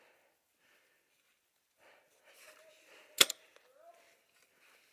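A single sharp shot from a Tippmann TiPX paintball pistol about three and a half seconds in, among heavy breathing close to the microphone.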